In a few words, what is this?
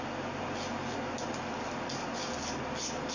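nail buffer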